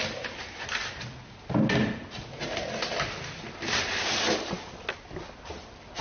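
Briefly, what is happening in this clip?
A cardboard box being opened and unpacked by hand: cardboard scraping and rubbing, with scattered clicks and knocks.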